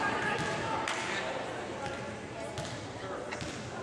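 Sharp smacks of a volleyball in a gymnasium, the loudest about a second in and fainter ones later, over the chatter of spectators.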